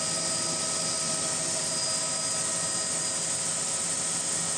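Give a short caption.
Helicopter in flight heard from inside the cabin: a steady, loud high hiss with several steady whining tones that hold their pitch.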